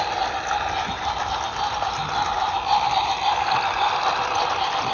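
Battery-powered toy steam locomotive running steadily around a plastic track loop, its small motor and wheels making an even whir with light rattling.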